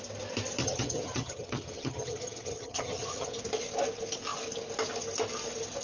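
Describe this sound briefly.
Metal kitchen utensils clinking and scraping against a pot: many small sharp clicks scattered throughout, over a steady low hum.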